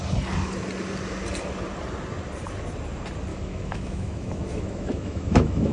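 A car running: a steady low hum and road or engine noise, with a sharp thump about five and a half seconds in.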